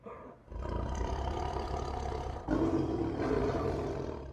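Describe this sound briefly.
A tiger roaring again and again.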